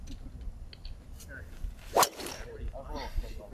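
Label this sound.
golf club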